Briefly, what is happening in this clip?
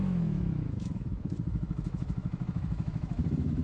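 Motorcycle engines running.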